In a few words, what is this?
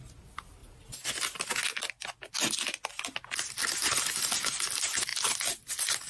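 plastic packaging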